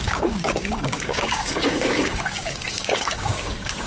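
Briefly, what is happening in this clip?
Water splashing and trickling, with many short sharp splashes, as small fish thrash at the surface inside a fish-trap net.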